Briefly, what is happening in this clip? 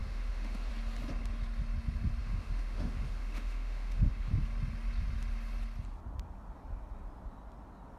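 Truck-mounted aerial lift at work: its motor running with a steady hum, under irregular low rumbles.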